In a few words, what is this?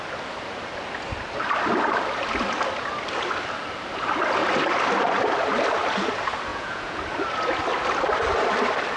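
ambient noise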